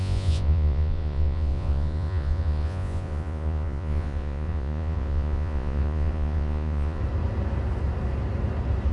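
Car driving, a steady low rumble of engine and tyre noise heard from inside the cabin.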